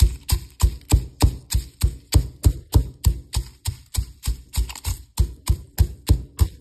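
Stone pestle pounding toasted sticky rice and kaffir lime leaves in a stone mortar, a steady rhythm of sharp knocks about three a second: the toasted rice being ground into khao khua powder.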